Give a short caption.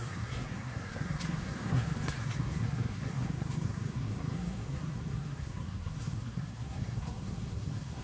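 Road traffic.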